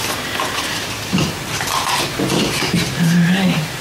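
Soft rustling and crinkling of a newspaper strip being handled and dipped into paper mache paste, with a few faint clicks about two seconds in. A quiet wordless murmur and a short held hum near the end.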